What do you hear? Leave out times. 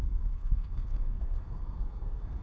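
Wind buffeting a phone's microphone outdoors by open water.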